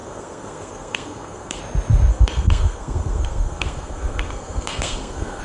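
Chalk on a blackboard while writing: a scattered series of sharp clicky taps as the stick strikes the board, with some dull low thumps about one and a half to two and a half seconds in.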